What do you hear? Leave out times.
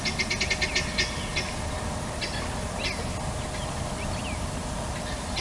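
Birds calling.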